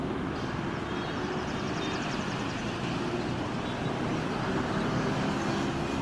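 Steady jet-engine noise from an Airbus A321 on the runway just after landing, an even rumble with a faint low hum that holds level throughout.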